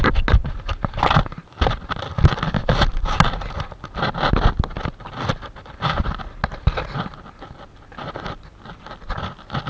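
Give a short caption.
Close rustling, scraping and crackling of leaf litter and soil as hands and a knife work at the ground around a wild mushroom.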